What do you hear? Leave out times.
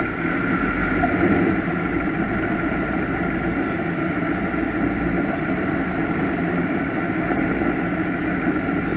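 Offshore powerboat engines idling steadily, a constant rumble with a steady tone running over it.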